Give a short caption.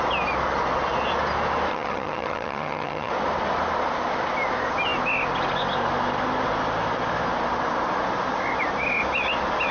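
Truck reversing alarm beeping steadily over a running truck engine.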